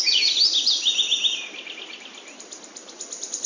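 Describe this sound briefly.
Birds singing.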